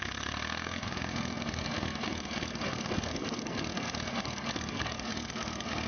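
P-51D Mustang's Packard Merlin V-12 engine running steadily just after start-up, a rapid, even exhaust crackle over a steady low drone.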